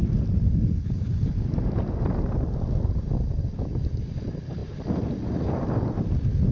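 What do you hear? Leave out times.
Wind buffeting an action camera's microphone as a bicycle descends a steep hill at speed.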